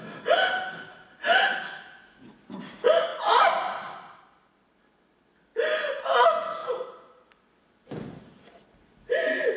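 A woman's voice making a series of short, loud, wordless gasping cries into a handheld microphone, about eight of them, each breaking off sharply, with a pause about halfway through.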